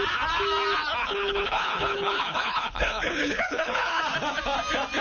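Men laughing and chuckling. Over the first couple of seconds a telephone busy tone beeps four times, evenly spaced, as the phone line goes dead after the call.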